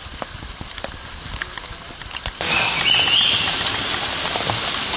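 Steady hiss of rain falling on the rainforest, starting abruptly about two and a half seconds in, with a brief high chirp soon after. Before it, faint scattered ticks.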